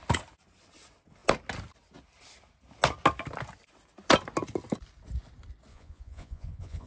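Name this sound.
knocking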